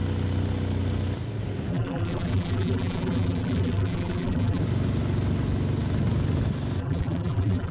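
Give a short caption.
Motorcycle engine running steadily while the bike rides along at an even speed, over rushing wind and road noise.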